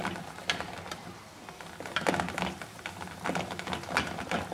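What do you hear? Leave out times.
A spoon scraping and knocking against the sides and bottom of an aluminium pot while stirring a roux of flour and melted butter: a dense, irregular run of scrapes and clicks.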